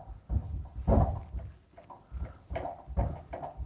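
Marker pen writing on a whiteboard: faint, short, irregular squeaks and scratches as the strokes of a word are written.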